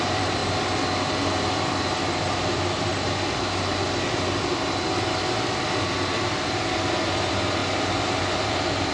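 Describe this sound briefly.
Stretch-film making machine running: a steady mechanical hum with a thin high whine.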